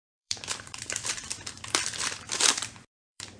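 Foil wrapper of a Panini Playbook football card pack being crinkled and torn open by hand: a dense run of sharp crackles, loudest near the end. The sound cuts out completely twice, briefly.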